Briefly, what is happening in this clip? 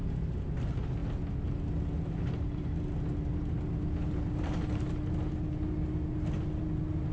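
Inside a moving city bus: the steady low rumble of the bus and road, with a motor whine that climbs slowly in pitch over most of the stretch, and a few light knocks and rattles.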